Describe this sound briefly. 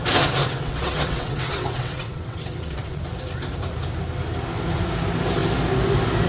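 A bucket scrapes up dry grey cement-sand mix from a concrete floor, and the mix is poured through a funnel into a sack. The pours and scrapes come as hissing, rustling bursts.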